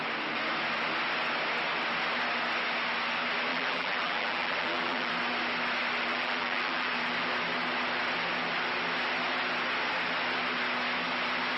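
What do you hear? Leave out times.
Aerotwin AT972 four-stroke twin-cylinder engine running loud and steady on a test.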